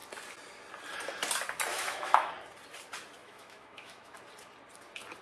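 Rustling and small metallic clicks of a bicycle cable and parts being handled, with one sharp click about two seconds in, then faint scattered ticks.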